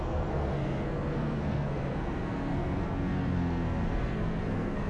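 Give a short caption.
A car on the move: steady engine and road rumble.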